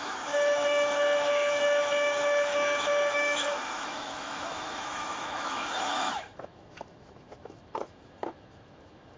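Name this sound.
router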